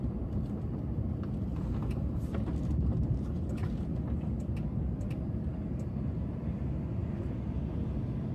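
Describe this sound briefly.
Vehicle running at low speed, a steady low rumble of engine and tyres heard from inside the cab.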